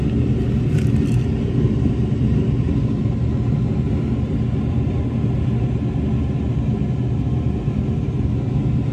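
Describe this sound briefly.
A motor running with a steady low hum and rumble.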